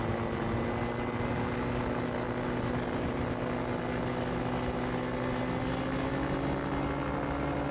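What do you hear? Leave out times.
Gyrocopter's engine and pusher propeller running hard while rolling fast along a runway, heard from a camera on the landing-gear leg with a heavy rush of wind noise.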